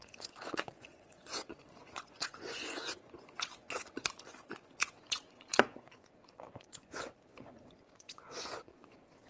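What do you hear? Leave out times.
A person eating braised pig's trotters close to a clip-on microphone: biting and chewing the skin and gristle.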